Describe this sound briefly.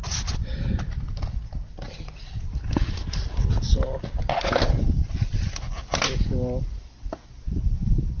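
Handling noise and rustling from a handheld phone camera being moved around a motorcycle, with a low rumble and scattered clicks and knocks.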